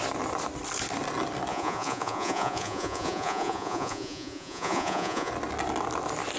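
A Maine Coon kitten batting at a cat scratcher toy: the ball rattles around the plastic track, with scrapes and taps of claws on the cardboard and plastic, in two bouts with a short lull a little past halfway.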